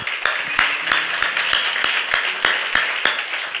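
Hands clapping in a steady rhythm, about three claps a second. There are roughly a dozen sharp claps, and they stop a little before the end.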